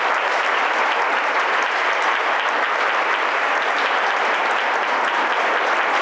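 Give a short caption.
Audience applauding, a long, even round of clapping.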